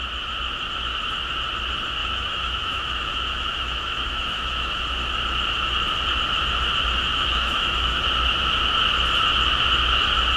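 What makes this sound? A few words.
frog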